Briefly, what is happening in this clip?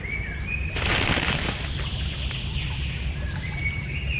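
Small songbirds chirping and singing in the surrounding forest, short phrases coming and going, over a steady low background hum.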